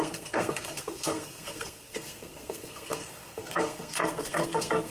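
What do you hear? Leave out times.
Banana bread batter being stirred in a bowl.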